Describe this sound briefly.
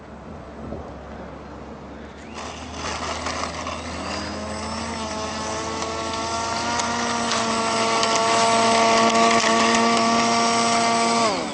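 Propeller and motor of a radio-controlled scale model of a Drifter ultralight making a low fly-by.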